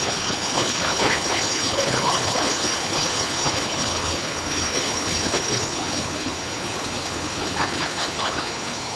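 Steady outdoor background noise picked up by the ride's onboard microphone, with a thin high whine that fades out near the end and faint voices.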